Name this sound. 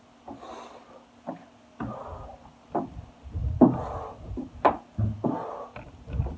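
breathing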